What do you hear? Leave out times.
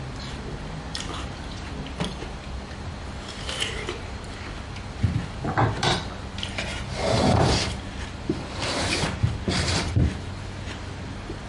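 Knife cutting through watermelon rind and knocking against a stainless-steel tray.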